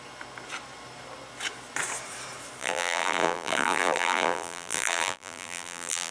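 A few rough rubbing strokes against wood, followed by two sharp clicks near the end.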